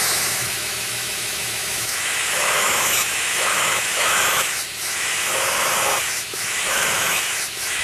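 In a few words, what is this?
belt grinder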